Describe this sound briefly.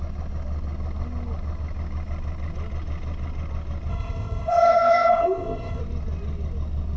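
Steady low engine and road rumble of a moving vehicle.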